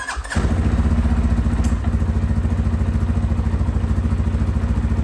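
2023 CFMOTO CForce 600's single-cylinder engine cranked on the electric starter, catching about half a second in, then idling steadily at about 1600 rpm.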